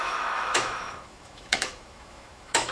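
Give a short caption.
Metal lathe running with a steady whine while power-tapping a 5/16-18 thread with a two-flute tap in the tailstock drill chuck.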